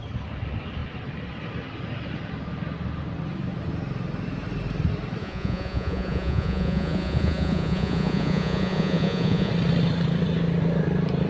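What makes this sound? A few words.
road traffic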